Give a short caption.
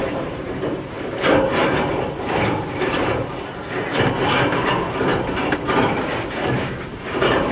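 Chicken wire and a wire fence panel being handled and fastened together by hand: irregular scraping and rubbing of wire with small clicks, coming in several clusters.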